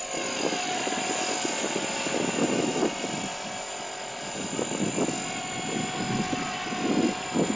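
EXI 450 electric RC helicopter in forward flight on Smartmodel scale 450 weighted main blades: a steady high motor whine over the whoosh of the rotor, rising and falling in loudness as it climbs and flies.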